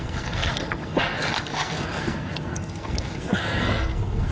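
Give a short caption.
A large black drum splashing and swirling at the water's surface as it is drawn up to the landing net, a run of short irregular splashes over a steady low rumble of wind and water.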